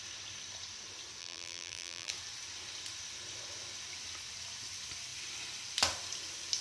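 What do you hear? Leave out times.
Donut dough frying in hot oil in a steel wok: a faint steady sizzle with a few small pops.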